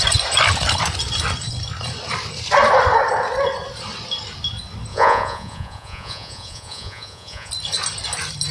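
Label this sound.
dog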